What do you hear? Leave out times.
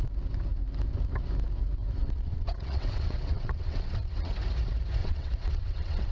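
1948 Dodge 1.5-ton truck's flathead straight-six engine and driveline running under way, heard from inside the cab.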